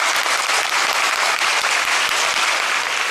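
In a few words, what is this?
applause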